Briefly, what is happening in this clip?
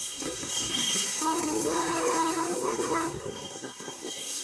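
Steam locomotive No. 89, an ex-Canadian National 2-6-0, blowing its three-chime whistle in three blasts.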